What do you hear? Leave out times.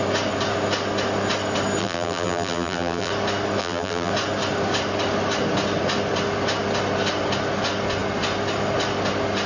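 Truck-mounted water well drilling rig running steadily while it drills: an even machine drone with a low hum and a thin high whine.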